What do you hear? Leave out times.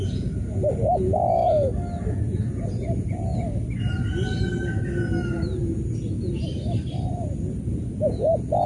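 Spotted dove cooing.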